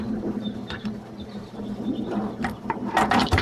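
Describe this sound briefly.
Hands opening a mailed package: scattered scrapes and clicks of handled packaging.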